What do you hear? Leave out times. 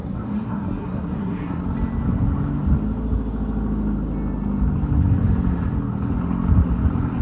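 1995 Ford Escort wagon's four-cylinder engine running with an open exhaust: a 6 to 8 inch hole between the catalytic-converter pipe leaves only the cat muffling it, so it is ludicrously loud.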